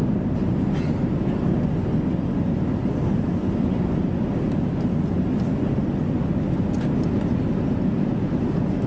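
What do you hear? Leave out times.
Steady airliner cabin noise of an Airbus A380 in cruise flight: engine and airflow noise sitting low and even, with a few faint clicks.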